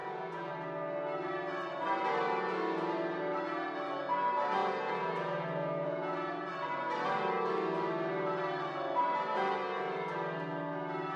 Soundscapes > Urban
A morning recording of the bells being rung at Lichfield Cathedral.
bells, church-bells, outdoors